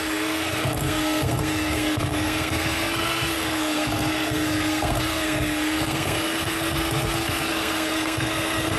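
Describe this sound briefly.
Electric hand mixer running steadily on a low speed, its beaters creaming butter and sugar in a bowl, with a few sharp knocks of the beaters against the bowl.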